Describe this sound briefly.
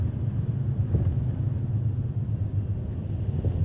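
Interior sound of a 2012 NABI 416.15 transit bus under way, dominated by its Cummins ISL9 diesel engine running steadily, with occasional knocks and rattles.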